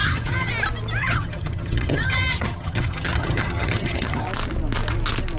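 Young female softball players' high voices calling and chanting. Two sharp knocks come a little after one and a half seconds in, then a run of sharp claps fills the second half.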